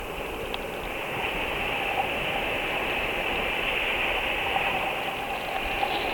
Covehithe, UK - Waves and small pebbles washing a tree trunk on the beach contact mic
Waves and small pebbles washing along a tree trunk half in the sea recorded with a contact mic. It is the same recording as in the mix above but heard on its own.
England, United Kingdom